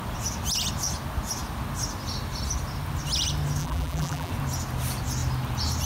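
Short, high-pitched bird chirps at an irregular pace of about two a second, over a low steady hum.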